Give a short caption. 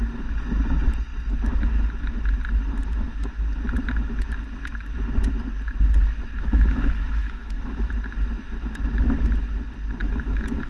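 Dog sled moving over snow: a steady rushing and scraping from the runners, with wind buffeting the microphone in a heavy, uneven rumble.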